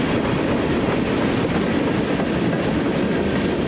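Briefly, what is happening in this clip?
Freight train of loaded tank cars rolling past close by: a steady, loud noise of steel wheels running on the rails.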